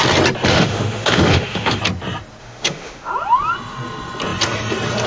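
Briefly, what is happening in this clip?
Videocassette recorder mechanism loading and starting a tape: a rapid run of mechanical clicks and clunks.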